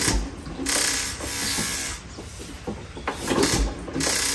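1923 Fairbanks Morse 1½ hp hopper-cooled hit-and-miss engine being turned over by hand at its flywheels with the ignition off and the choke fully on, drawing fuel up without firing. There are several short rushes of hiss with mechanical rattling, and two low thumps about three and a half seconds apart.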